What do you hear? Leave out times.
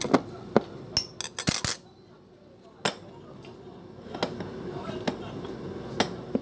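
Tableware clinking and tapping against a china plate during a meal.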